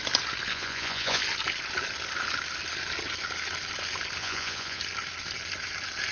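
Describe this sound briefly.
Steady hiss of running spring water, with a couple of faint clicks.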